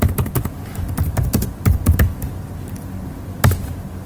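Typing on a computer keyboard: a quick run of keystrokes, then a pause and a single harder keystroke about three and a half seconds in, the Enter key that runs the command to open a file in the vi editor.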